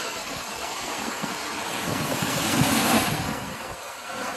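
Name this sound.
lake waves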